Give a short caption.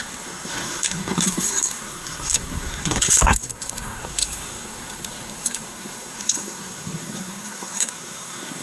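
Scattered light clicks and metal clinking from hands and gear handling a small redfish on a plastic measuring board in a fishing kayak.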